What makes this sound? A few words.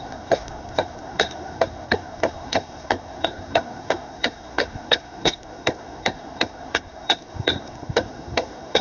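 hatchet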